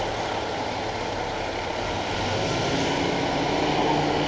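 Heavy fire-rescue truck's diesel engine running at low speed as the truck manoeuvres at the station, its note rising slightly about halfway through. The sound drops out abruptly just before the end.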